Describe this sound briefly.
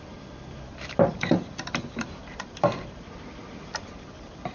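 Beechwood toy timber truck being handled: hard wooden knocks and clacks as the crane arm and grapple are moved.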